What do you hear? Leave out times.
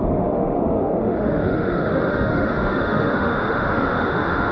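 Rushing whitewater of a river rapid heard close up from a kayak among the waves: a loud, steady rush of water with wind on the microphone.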